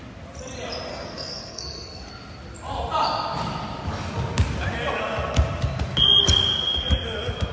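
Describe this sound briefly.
Basketball game in a large gym: a basketball dribbled and bouncing on a hardwood court, players shouting to one another, and short high squeaks of sneakers on the floor, echoing in the hall.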